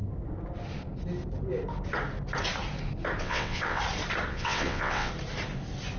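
Table tennis rally: the plastic ball clicks sharply off the bats and table in quick back-and-forth, starting about two seconds in.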